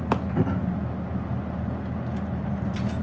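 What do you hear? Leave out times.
A few light clicks and small metallic taps of handling over a steady low electrical hum, which is typical of a TIG welder's transformer left switched on between welds.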